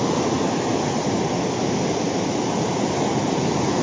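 The Suru River rushing fast and heavy under a footbridge: a steady, even noise of turbulent water in strong flow.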